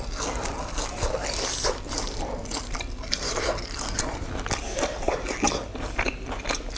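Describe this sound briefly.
Close-miked eating of golden fried balls: a continuous run of bites and chewing with crisp crunches and crackles of the fried crust, over a low steady hum.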